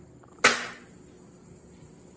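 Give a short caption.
Hand work on a rusted metal water pump: a run of sharp knocks and clatters.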